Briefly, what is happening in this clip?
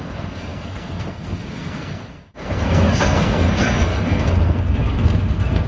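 Railway freight wagons rolling over the track right above the microphone, a steady heavy rumble with wheels clattering over the rails.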